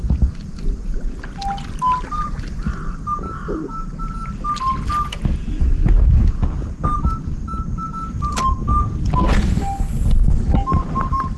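A simple high tune of pure, single tones stepping up and down from note to note, with light clicks and low rumble beneath it; about nine and a half seconds in comes a short rush of noise, the loudest moment.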